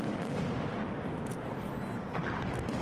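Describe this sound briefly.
Aerial fireworks display, a castillo by Pirotecnia Europla: shells and comets bursting in rapid, unbroken succession, a dense barrage of booms and crackle.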